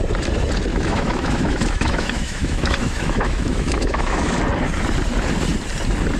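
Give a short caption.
Wind buffeting a GoPro's microphone as a downhill mountain bike runs fast down a dusty dirt track, mixed with tyre noise on the dirt and a few sharp knocks of the bike over rough ground.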